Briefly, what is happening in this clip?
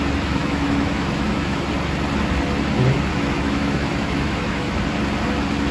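Electric fan running, a steady even whir with a low hum underneath, and one brief low knock late on.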